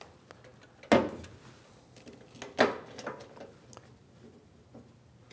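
Two sharp knocks about a second and a half apart as the steel enclosure door and tools are handled, followed by light ticks of a screwdriver working the switch's terminal screws.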